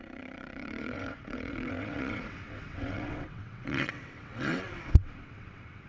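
Dirt bike engine revving up and down repeatedly as the throttle is worked, heard from a helmet-mounted camera. A single sharp knock about five seconds in is the loudest sound.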